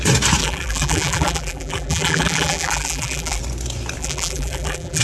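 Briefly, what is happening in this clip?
Crushed and shaved ice crunching and crackling as bare hands press powdery ice balls into it in a metal bowl: irregular handling noise, busiest through the first two-thirds.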